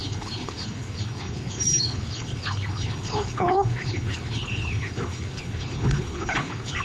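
Free-range village chickens (ayam kampung) clucking softly and making many short, quick chirps as they peck feed from a hand, with one louder cluck about three and a half seconds in.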